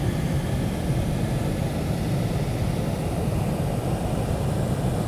Koluszki, Poland - waterfall
Zoom H4n, dam on the river Mroga.
11 July 2012